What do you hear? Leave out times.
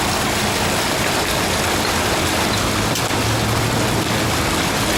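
Park fountain jets splashing steadily into the stone basin, with a faint low hum underneath.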